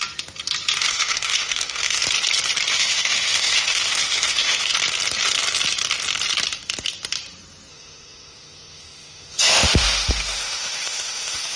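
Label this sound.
frying food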